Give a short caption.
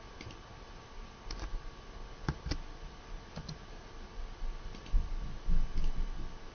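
Scattered single clicks of a computer keyboard and mouse, about a dozen in all, some in quick pairs, over a faint low hum.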